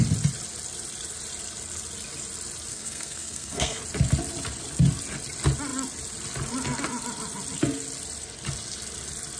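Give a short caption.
Tap water running into a stainless steel sink over a pile of live blue crabs being rinsed, with a series of sudden loud knocks and clatters as the crabs are handled against the steel sink and a metal mesh strainer.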